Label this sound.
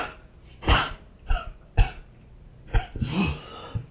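cough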